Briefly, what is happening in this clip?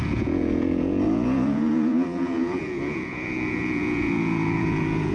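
Several motocross bikes on the track, their engine notes overlapping as each revs up through the gears, drops off and picks up again.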